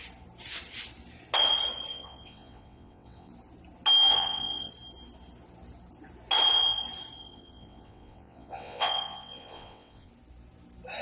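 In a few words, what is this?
dumbbells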